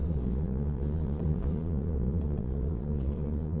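Steady tyre and road noise inside the cabin of a moving Tesla electric car, a low rumble with no engine note.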